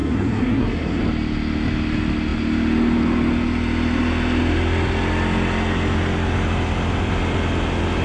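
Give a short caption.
Engine of a rented ATV running steadily while being ridden, its pitch rising and dipping a little with speed.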